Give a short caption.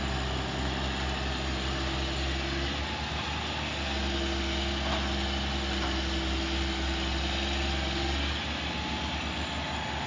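Hitachi tracked excavator's engine running steadily.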